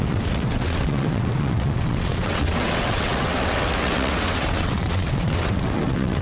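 Strong wind buffeting the microphone, loud and steady.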